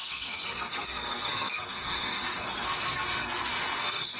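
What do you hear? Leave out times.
Tube-cutting machine cutting a spinning metal tube.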